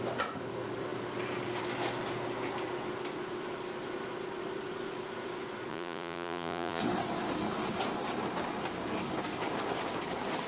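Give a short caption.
Commercial spiral dough mixer running: a steady motor hum with a continuous rattle as the spiral hook turns through flour in the steel bowl.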